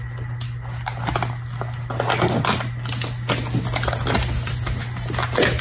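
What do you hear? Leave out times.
Paper wrapper crinkling and tearing as a stick of butter is unwrapped: irregular small crackles and rustles.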